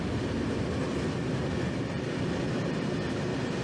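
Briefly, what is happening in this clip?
Long freight train of covered sliding-wall wagons rolling past close by: a loud, steady rumble of steel wheels on rail with wheel clatter.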